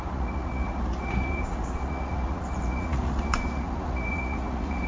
Sound effects > Other mechanisms, engines, machines
The noisy hydraulics of a wheelie bin lorry
hydraulics, whellie, lorry, bin, shrill, whine